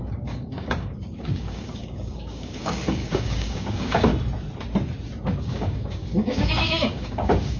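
A goat bleating, one long wavering bleat about two-thirds of the way through, among scattered knocks.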